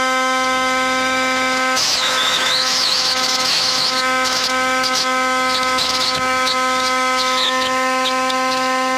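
Bixler 1.1 RC plane's electric motor and propeller whining at a steady high throttle, heard from on board the aircraft. From about one and a half seconds in, a patchy hiss of wind rushing past the airframe joins it.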